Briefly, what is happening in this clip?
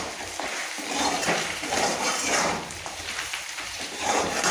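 A spatula stirring and scraping around a metal kadai in repeated, uneven strokes while pieces of rohu fish head, onion and ground spices sizzle in hot oil. This is the masala being fried down (kosha) with the fish head.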